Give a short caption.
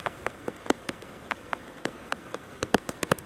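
Rain.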